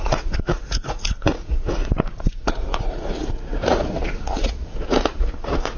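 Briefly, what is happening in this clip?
Shaved ice with passion fruit being bitten and chewed, a quick, irregular run of sharp crunches.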